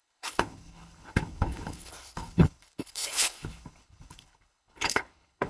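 Irregular metallic clinks and knocks as a truck wheel is set on the hub studs and lug nuts are started on them by hand.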